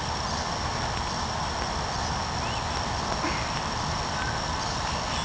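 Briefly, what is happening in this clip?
Steady outdoor background noise: an even hiss with a constant thin, high tone running through it.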